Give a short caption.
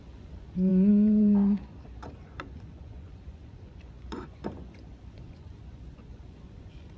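Close-miked eating sounds: chewing beef and açaí, with scattered small mouth clicks and smacks.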